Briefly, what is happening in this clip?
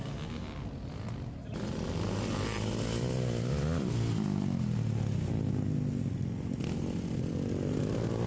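Several dirt bike engines revving on a dirt track, their pitch rising and falling and overlapping as riders throttle through the turns.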